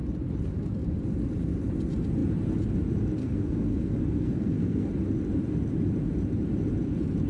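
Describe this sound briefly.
Steady low roar inside the cabin of a Boeing 737-800 rolling out on the runway just after touchdown: engine noise and the rumble of the wheels as the jet slows.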